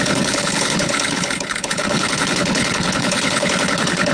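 Industrial direct-drive sewing machine stitching free-motion quilting: a rapid, even run of needle strokes that eases briefly about one and a half seconds in, then carries on.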